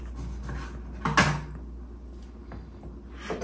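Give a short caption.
Kitchen clatter of metal utensils and dishes.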